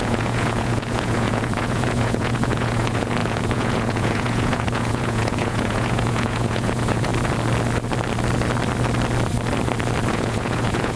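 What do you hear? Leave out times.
Blade 350 QX quadcopter's four brushless motors and propellers humming steadily, heard from the GoPro mounted on the drone, with rushing propeller air on the microphone.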